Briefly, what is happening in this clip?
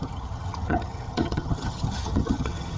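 Scattered light clicks and knocks from handling a small plastic fuel tank, a nut on its fitting and a hand tool.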